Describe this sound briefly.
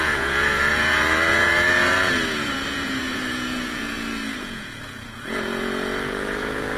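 Sport motorcycle engine accelerating.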